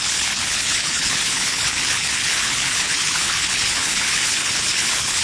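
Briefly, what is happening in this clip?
Twin-shaft shredder's interlocking hooked cutters tearing through scrap metal rods and pipes: a dense, steady crunching and crackling.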